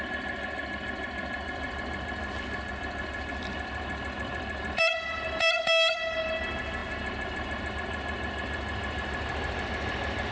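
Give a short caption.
Bombardier Talent diesel multiple unit moving at low speed while shunting, its engine giving a steady hum.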